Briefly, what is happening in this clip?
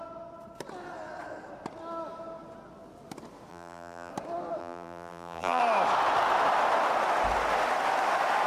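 Tennis rally.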